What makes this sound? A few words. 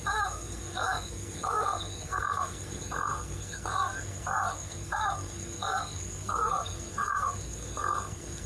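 bird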